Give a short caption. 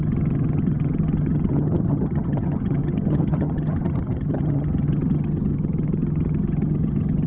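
Engine of a 116-inch Skywing NG radio-controlled aerobatic airplane running steadily at idle.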